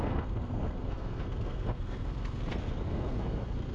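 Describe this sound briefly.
BMW R1250GS boxer-twin motorcycle under way, its engine largely masked by steady wind buffeting on the microphone, with a few knocks.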